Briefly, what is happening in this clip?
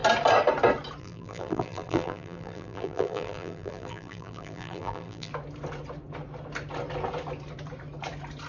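Dishes being washed by hand in a sink of water: china plates clinking and clattering against each other and the sink.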